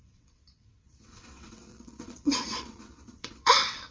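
A cotton pad rubbing over the lips to wipe off lipstick: a faint scrubbing that starts about a second in. Two short breathy bursts come through it, the second, near the end, with a little voice in it.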